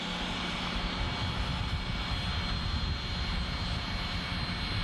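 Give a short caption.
Learjet 45's twin Honeywell TFE731 turbofan engines whining steadily at taxi power, with several high tones over a low rumble.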